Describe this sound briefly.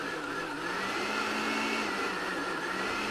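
Countertop blender motor running on a thick load of basil, garlic, pine nuts and olive oil being blended into pesto.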